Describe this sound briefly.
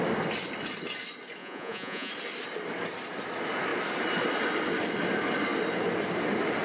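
New Jersey Transit passenger coaches rolling past close by, their wheels clattering over the rails and squealing.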